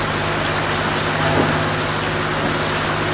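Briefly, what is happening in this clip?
Sailboat under engine: a steady rushing hiss of water with a low, even engine hum underneath.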